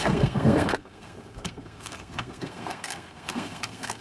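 About a second of loud rushing noise that cuts off suddenly, then rustling fabric and irregular clicks of buckles and straps as a soldier's camouflage backpack is rummaged through.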